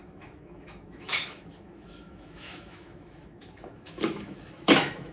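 Three sharp clanks of metal gym equipment being handled: one about a second in, then two close together near the end, the last the loudest.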